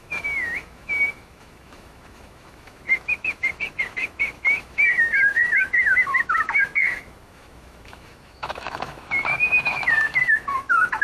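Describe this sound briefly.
A songbird singing loud whistled phrases in three bouts, each a run of quick notes that falls in pitch.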